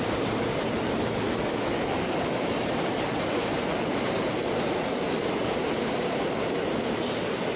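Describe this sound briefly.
Steady rumble of a New York City Subway train in an underground station.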